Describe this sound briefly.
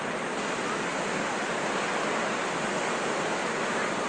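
Heavy sea swell breaking over shoreline rocks: a continuous, steady rush of surf with no separate crashes standing out.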